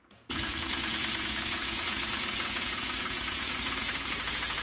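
Cordless impact wrench hammering rapidly and continuously on the crankshaft pulley bolt, starting about half a second in; the bolt is rusted in and does not come free.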